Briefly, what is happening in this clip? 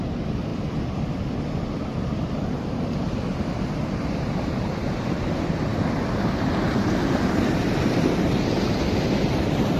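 Water rushing over the outflow weir of a spring-fed pond.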